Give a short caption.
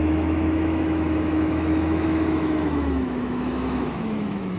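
Peterbilt automated side-loader garbage truck working a curbside cart: the engine revs up and down again and again as the hydraulic arm lifts, dumps and lowers the cart, with sharp knocks and bangs of the cart and lid.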